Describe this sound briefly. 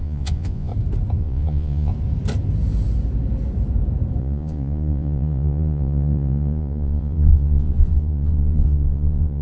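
Car cabin noise while driving on wet streets: a steady low engine and road rumble.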